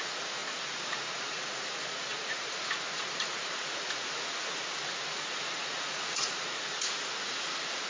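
A steady hiss with a few sharp, light clicks from hands handling a small metal petrol stove and a lighter; the two loudest clicks come about six and six and a half seconds in.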